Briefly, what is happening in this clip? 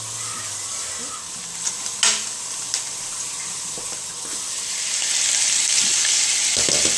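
Bacon starting to sizzle in a stainless steel skillet that began cool.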